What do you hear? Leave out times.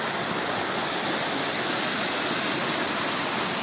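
River water rushing steadily, growing slightly louder.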